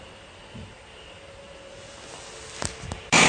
Recorded during inhouse construction work with H2N, no editing.
banging, construction, drilling, hammering, power-tools